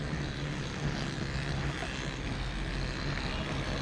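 Steady rolling and wind noise of a mountain bike riding along a wet asphalt road, heard from a camera mounted on the bike.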